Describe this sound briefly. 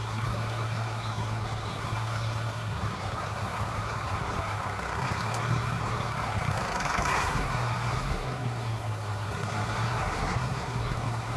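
International 4900's DT turbo-diesel inline-six engine idling steadily, a constant low hum.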